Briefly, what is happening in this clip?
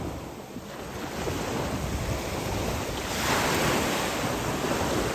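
Small waves breaking and washing up a sandy beach, with wind buffeting the microphone.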